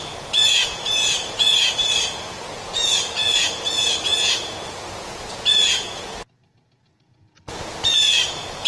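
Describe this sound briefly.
Blue jay calling.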